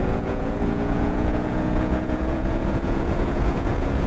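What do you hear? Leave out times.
Motorcycle engine pulling through the gears at road speed, with steady wind rush on the microphone.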